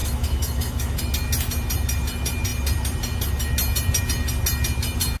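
Diesel freight locomotives passing, a steady low engine rumble with a quick, even ticking over it; the sound cuts off abruptly near the end.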